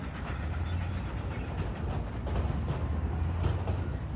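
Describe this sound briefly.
Heavy diesel earthmoving machinery at work: a deep engine drone that swells and eases, under a rough, noisy layer with scattered knocks.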